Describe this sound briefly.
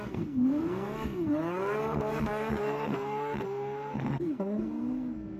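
Porsche 911's flat-six engine accelerating hard. Its pitch climbs, drops sharply at each upshift and climbs again, several times in quick succession.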